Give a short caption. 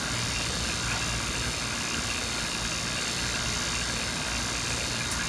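Electric HVAC vacuum pump running loud and steady with a constant hum, pulling a vacuum on a refrigerant recovery cylinder through a micron gauge.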